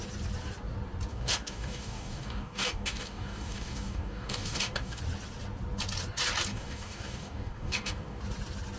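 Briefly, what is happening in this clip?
Hands rolling small balls of yeast dough and setting them down on parchment paper on a baking tray: soft rustles of the paper and light taps.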